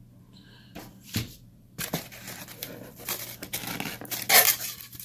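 Styrofoam lid of an insulated shipping cooler being worked loose and lifted, the foam scraping and rubbing against the foam box and cardboard in short irregular strokes, the loudest scrape about four seconds in.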